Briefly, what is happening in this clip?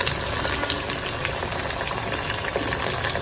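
Sabudana vadas (sago fritters) deep-frying in hot oil in a steel pan: a steady sizzle full of small crackling pops, with a low hum underneath.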